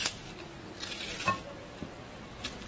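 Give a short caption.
Small knife scraping and snapping the stringy fibres off cardoon stalks.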